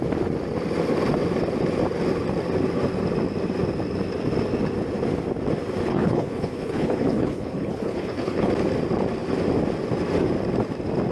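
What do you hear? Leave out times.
Motorcycle engine running steadily at road speed under heavy wind noise on the bike-mounted microphone.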